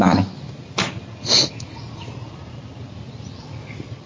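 A man's speech ends in the first half second, followed by a pause holding one sharp click about a second in and a short hiss half a second later, then near silence.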